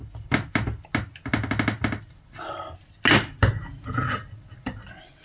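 Metal rotisserie spit being worked through a raw chicken on a plate: scattered clicks and knocks, a quick rattle about two seconds in, and a sharper thunk a little past the middle and again near the end.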